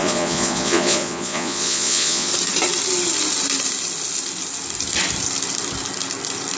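Cumin and bay leaf sizzling steadily in hot ghee in a steel pressure cooker as an ingredient is poured in, with a couple of sharp clinks about a second and three seconds in.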